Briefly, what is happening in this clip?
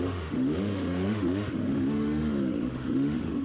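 Off-road dirt bike engine revving up and down over and over as it is ridden hard, with some clatter.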